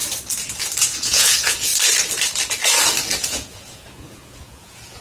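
Plastic wrapper of a hockey trading-card pack being torn open and crinkled, with a few loud crackles; it stops about three and a half seconds in.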